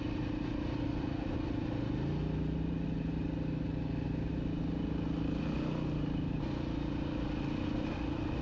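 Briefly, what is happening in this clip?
Dirt bike engine running steadily under way on a trail.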